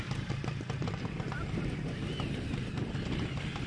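Trials motorcycle engine running at low revs as the bike climbs slowly over rock, with scattered knocks and clicks throughout.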